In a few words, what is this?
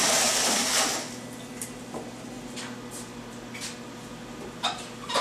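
electric drill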